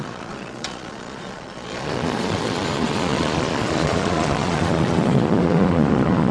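A police patrol car driving past close by: engine and tyre noise swells up about one and a half seconds in, is loudest a second or so before the end, then eases off slightly.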